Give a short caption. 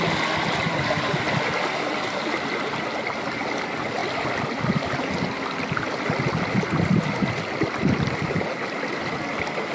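Small waves lapping and sloshing at the water's edge.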